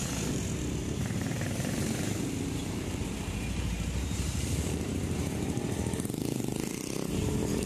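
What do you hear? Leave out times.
Street traffic.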